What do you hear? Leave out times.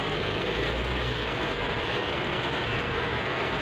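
Heavy rain falling on a car's roof and windscreen, heard from inside the cabin as a steady hiss, with the car's low engine and road rumble underneath.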